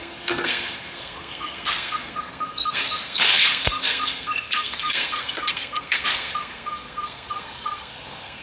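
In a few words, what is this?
air rifle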